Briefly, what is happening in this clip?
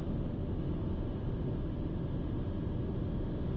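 Steady road noise of a car driving at motorway speed: an even rumble of tyres and wind, strongest in the low end, with no separate events.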